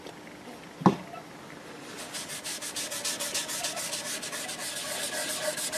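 A cloth pad rubbing stain into a bare ash guitar body in quick, repeated back-and-forth strokes, starting about two seconds in. There is a single sharp knock a little over half a second in.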